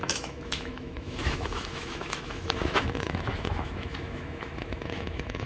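Two-week-old puppies suckling at their mother's teats: irregular soft sucking and smacking clicks with rustling fur.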